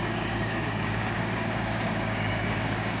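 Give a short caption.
Tractor diesel engine running steadily, with a low drone, while it drives a PTO-powered mini round baler that is picking up and rolling straw.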